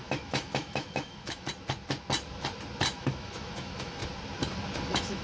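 Chinese cleaver chopping rapidly on a cutting board, mincing garlic, about four strokes a second. The chopping slackens about two-thirds through and picks up again near the end.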